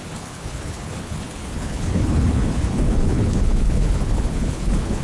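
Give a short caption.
Thunderstorm: steady rain falling.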